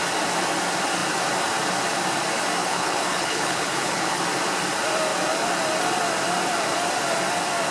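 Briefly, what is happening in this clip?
Microwave plasma jet running at 250 W: a steady rushing hiss of gas and plasma.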